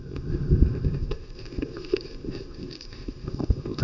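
Underwater sound of a diver handling a speared wahoo: a rough low water rumble with scattered short clicks and knocks, and a louder thump about four seconds in.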